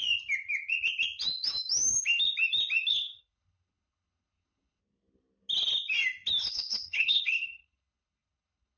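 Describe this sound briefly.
Orange-headed thrush (anis merah) singing two fast phrases of high, sliding whistled notes.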